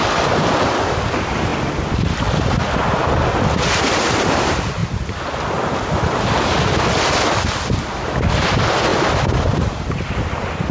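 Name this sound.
ocean waves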